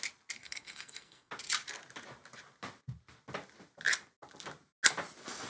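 Small clicks and scrapes of a matchbox being handled and a match drawn out, then a match struck about four and a half seconds in: a sharp scrape followed by about a second of hiss as it flares.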